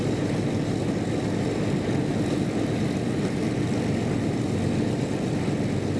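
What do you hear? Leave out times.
The de Havilland Mosquito's two Merlin V12 piston engines idling steadily on the ground, propellers turning.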